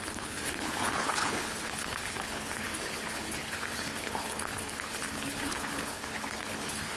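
Rain falling on the water surface: a steady soft hiss dotted with small scattered drop ticks.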